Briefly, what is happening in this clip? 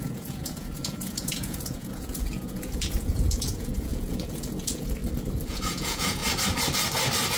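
Hand saw cutting through a tree branch with quick back-and-forth strokes.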